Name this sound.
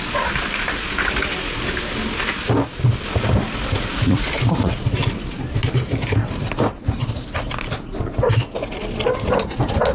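brush scrubbing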